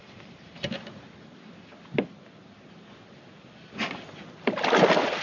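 A hooked largemouth bass being fought at the boat: a few sharp knocks, then a loud rush of splashing water near the end as the fish thrashes at the surface.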